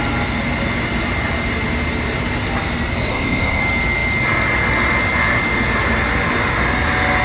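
Wire-cut EDM machine running a cut: a steady mechanical whirring with a thin high whine over it, growing a little louder and fuller about four seconds in.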